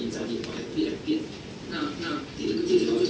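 A man's voice talking over a video call, played through a room loudspeaker; it sounds thin.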